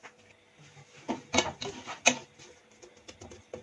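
A spatula scraping and knocking against a pot as sliced onions are stirred in oil: a few short scrapes and knocks in the middle, then a few faint ticks.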